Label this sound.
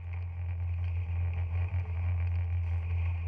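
boat motor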